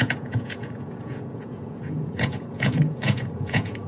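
Kitchen knife chopping a red onion on a plastic cutting board: a run of quick taps on the board, about two to three a second, easing off for a second or so in the middle and then picking up again.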